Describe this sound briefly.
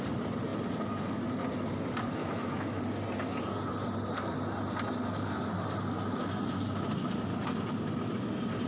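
Electric kiddie ride-on train running around its rail track, a loud steady motor hum with occasional clicks from the wheels on the rails.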